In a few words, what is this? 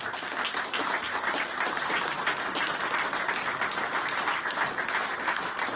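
applause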